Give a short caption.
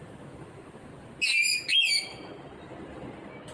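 Pet green parakeet calling.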